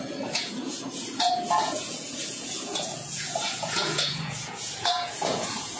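Steel ladle striking and scraping a large metal wok as chicken noodles are stir-fried, over a steady frying hiss. Several sharp clanks come at uneven intervals, a few with a brief metallic ring.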